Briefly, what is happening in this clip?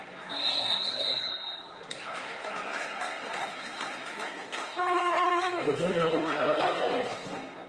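Basketball dribbling and bouncing on a hardwood gym floor, with players and spectators shouting, in a large echoing gym.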